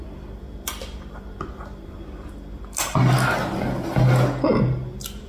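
A spoon clinks lightly, then about three seconds in a knock is followed by around two seconds of scraping clatter as the soup pot is set down and moved on the table.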